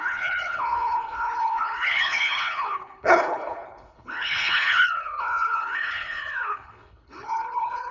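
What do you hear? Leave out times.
Cat yowling at a dog that is pestering it: about six long, drawn-out wavering yowls, each rising and falling in pitch, with short pauses between. The sound is an annoyed warning for the dog to back off.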